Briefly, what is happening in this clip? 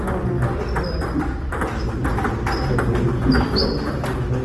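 Table tennis ball clicking sharply off paddles and table in an irregular series of light hits, with several short high squeaks, over the steady murmur of a sports hall.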